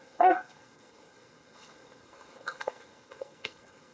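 A single short dog bark about half a second in, the loudest thing here, followed by a few faint rustles and clicks of magazine pages being handled.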